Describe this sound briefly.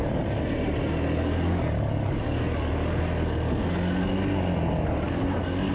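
All-terrain vehicle (ATV) engine running while riding. Its drone rises and falls in pitch several times as the throttle opens and closes.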